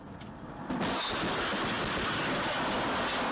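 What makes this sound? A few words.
car crash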